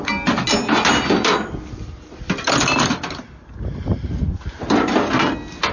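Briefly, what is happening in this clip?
Metal hand tools clanking and clinking against one another and the bed of a pickup truck as they are put away, in five or so bunches of knocks with a short metallic ring.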